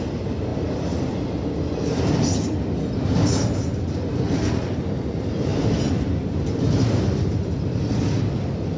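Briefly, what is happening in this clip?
Double-stack container cars of an intermodal freight train rolling past: a loud, steady rumble of steel wheels on the rails, broken by repeated sharp clacks.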